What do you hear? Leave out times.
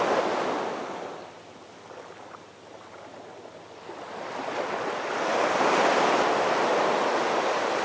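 Heavy storm surf.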